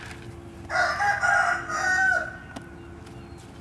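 A rooster crowing once, starting about a second in and lasting about a second and a half.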